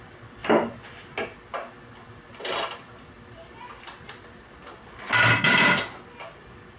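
A ratchet wrench turning a spark plug thread-repair tap in a mower engine's spark plug hole, giving short, scattered metallic clicks and rasps. The loudest burst comes about five and a half seconds in.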